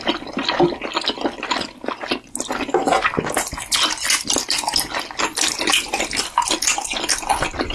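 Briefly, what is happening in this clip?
Close-miked eating sounds from two people eating spicy rice cakes and ramen noodles in sauce: wet chewing, slurping and smacking, with many short sharp clicks and occasional crunches.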